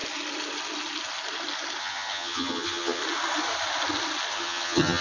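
Sliced potatoes and tomatoes sizzling steadily in oil in a wok, stirred with a wooden spatula.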